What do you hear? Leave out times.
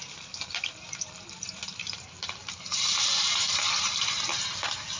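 Battered chicken feet deep-frying in a wok of hot oil: a steady sizzle with frequent sharp pops.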